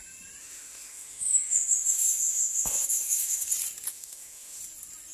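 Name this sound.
insects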